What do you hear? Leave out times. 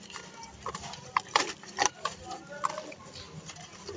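Wet sand-and-mud lump squeezed and crumbled by hand into a basin of muddy water: a string of irregular wet crunches, squelches and small splats as the pieces break off and drop into the water.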